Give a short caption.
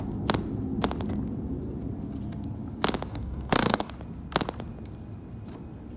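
Russian copy of an Elfin 1.49 model diesel engine with an ABC piston, running flat out with its propeller.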